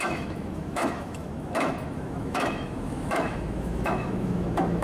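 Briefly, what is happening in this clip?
Hammer blows on iron rings that bind wooden poles to a float's central mast.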